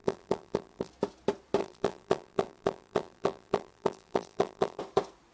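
A plastic craft-paint bottle shaken hard by hand, its contents knocking about four times a second. The shaking stops just before the end.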